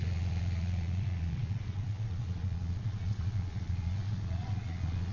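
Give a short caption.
Off-road side-by-side (UTV) engine running steadily while driving on a trail.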